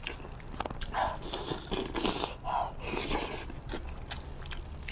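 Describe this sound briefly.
Close-up eating of soy-braised pig tail: wet biting, chewing and gnawing of the skin and meat off the bone, with many small clicks of lips and teeth and the sound of the gloved hands pulling the piece apart.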